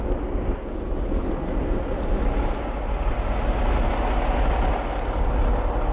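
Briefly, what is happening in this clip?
Diesel engines of a line of stopped semi-trucks idling, a steady low rumble with no break.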